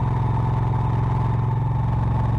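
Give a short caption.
Motorcycle engine running at a steady speed while riding.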